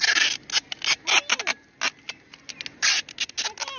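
Wide adhesive tape pulled off its roll in a series of short rasping strips, some longer and some brief, as it is wrapped over a ceiling fan box to seal its openings.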